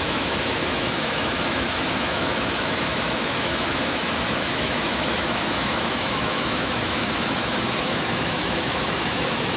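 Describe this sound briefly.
Jim Coleman WaterWizard 1.0 in-bay automatic car wash running, a loud, steady rush that holds even throughout.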